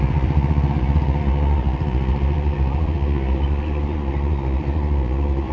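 Motorcycle engine running at low revs as the bike crawls through deep snow, fading a little as it pulls away.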